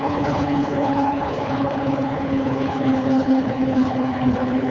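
Three GE C44ACi diesel-electric locomotives hauling a loaded coal train across a bridge, running with a steady pitched drone over a rumble. The pitch sinks slowly as they pass.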